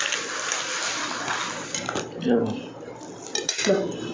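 Metal tongs and utensils scraping and clicking against a plate as roast pork belly is pulled apart, with many small clicks at first and one sharp clink later, among short bits of voice.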